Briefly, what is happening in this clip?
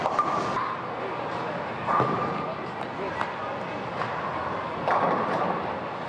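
Busy bowling alley: a bowling ball rolls down the lane.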